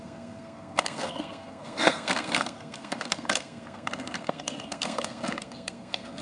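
Foil snack packet crinkling as it is handled: quiet at first, then irregular crackles and clicks from about a second in.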